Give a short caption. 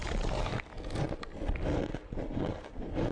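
Close-miked biting and chewing of a block of shaved ice coated with buckwheat: dense, irregular crunching and crackling.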